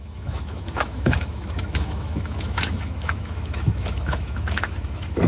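A car engine idling as a low, steady rumble. Over it come scattered sharp clicks and scrapes from bison licking and nosing the side of a car.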